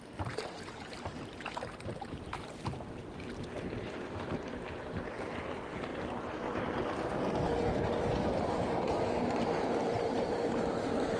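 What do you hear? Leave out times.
A small largemouth bass reeled to the side of a bass boat on a jig, splashing at the surface, with scattered clicks from the reel and handling.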